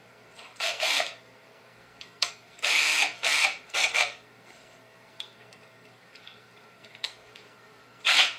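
BLACK+DECKER 20V MAX cordless drill's keyless chuck being opened and closed while a bit is changed, in short bursts: one about a second in, three close together a few seconds later, and one more near the end.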